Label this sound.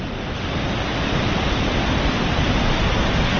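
waterfall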